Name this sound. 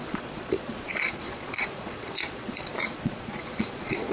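chewing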